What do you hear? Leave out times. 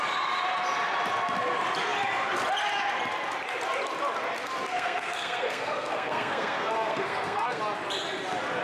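Basketball bouncing on a hardwood gym floor amid live game sound, with indistinct voices of players and spectators echoing in a large gym.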